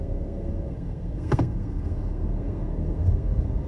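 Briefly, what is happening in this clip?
Low, steady rumble inside a moving car's cabin.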